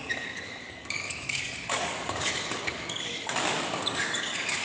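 Badminton doubles rally on an indoor court: sharp racket strikes on the shuttlecock and short, high shoe squeaks on the court floor, with spectators' voices rising in a reverberant hall about two seconds in.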